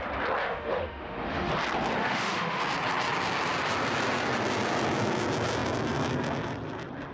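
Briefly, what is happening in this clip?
F/A-18 Hornet fighter jet flying overhead.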